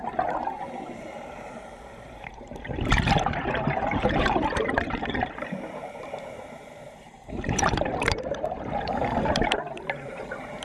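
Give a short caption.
Scuba regulator breathing heard underwater through a camera housing.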